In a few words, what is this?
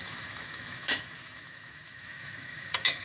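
stirring polenta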